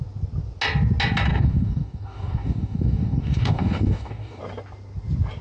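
Several sharp knocks, three close together about a second in and more a couple of seconds later, over a low, uneven rumble, as a wooden strongman log is gripped and shifted on a tractor tire before a press.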